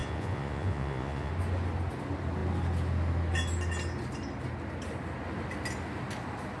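Light metallic clinks of bicycle parts, a pair about three and a half seconds in and another pair near the end, over a steady low background rumble that eases off about four seconds in.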